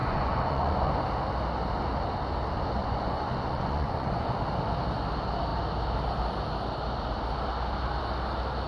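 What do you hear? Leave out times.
Steady background noise, strongest in the low range, with no distinct events.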